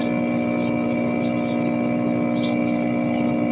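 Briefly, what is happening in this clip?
Steady electrical hum made of several constant tones, with a few faint light ticks.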